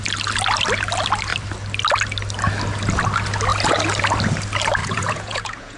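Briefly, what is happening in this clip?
Shallow river water splashing as a rainbow trout is held in the current by hand and released. The splashes are irregular.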